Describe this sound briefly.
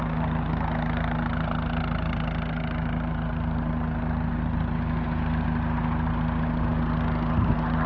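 Small light helicopter hovering, its engine and rotor running steadily with a low hum.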